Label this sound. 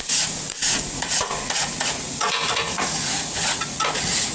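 griddle scraper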